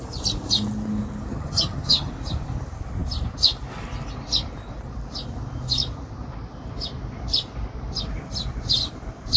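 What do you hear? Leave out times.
Eurasian tree sparrows chirping.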